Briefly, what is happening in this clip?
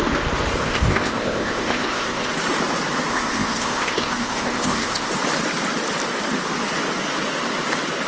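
Whitewater of the River Tryweryn rushing over its rocky bed in a steady wash of noise, heard close up from a kayak in the rapids.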